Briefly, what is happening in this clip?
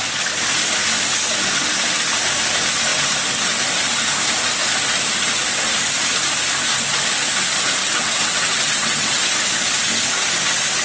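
Steady rush of flowing water in an otter enclosure's pool.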